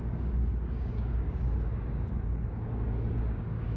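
Steady low outdoor background rumble, with a faint steady hum in the second half.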